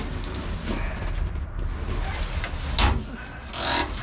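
Low rumble of a phone microphone being handled, with one sharp knock about three seconds in: the diamond-plate aluminum door of a boat's seat storage box being shut.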